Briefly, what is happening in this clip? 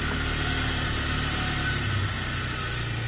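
ATV engine running at low trail speed, its pitch rising and falling gently as the throttle is worked.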